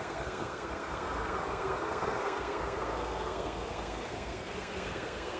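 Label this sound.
jet engine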